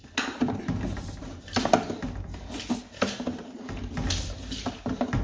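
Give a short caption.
Irregular knocking, tapping and scraping from a sewer inspection camera's push cable being fed and worked into a drain pipe.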